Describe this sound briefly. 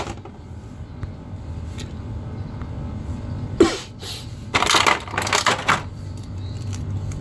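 Plastic action figures and clear plastic blister trays being handled: scattered clicks and rustles.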